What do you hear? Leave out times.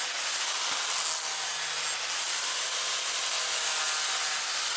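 Quick, repeated rubbing strokes on a wooden axe handle.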